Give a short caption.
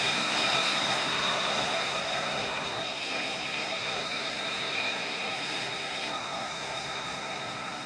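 F-35A Lightning II's Pratt & Whitney F135 turbofan running on the ground: a loud, steady high-pitched whine over a rush of noise.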